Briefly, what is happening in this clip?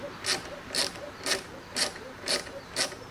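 A small hand driver turns the X-Carve's Z-axis lead screw to lower the router by hand.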